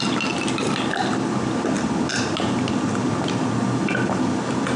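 A man gulping ice water from a glass: a string of soft, uneven swallowing clicks.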